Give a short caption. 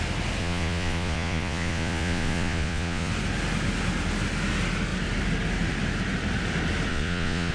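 Piper PA-28 single-engine light aircraft in flight, heard from inside the cabin: the piston engine and propeller give a loud, steady drone with an even rush of air over it.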